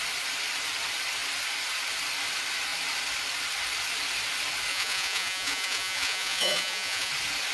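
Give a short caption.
Turkey rolls frying in sauce in a pan, with a steady sizzle.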